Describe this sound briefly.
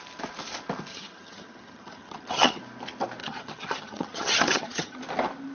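Hands opening a cardboard hobby box of trading-card packs: cardboard and foil-wrapped packs rustling and scraping in short, irregular bursts.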